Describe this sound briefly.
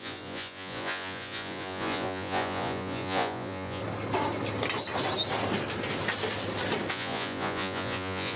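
Drilling rig floor machinery running with a steady drone, with scattered metal clanks and knocks from the pipe tongs and drill pipe as the crew works the pipe at the rotary table.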